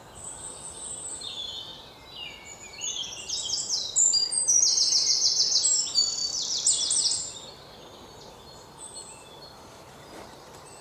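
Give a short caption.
Birds chirping and trilling in high, quick runs of notes.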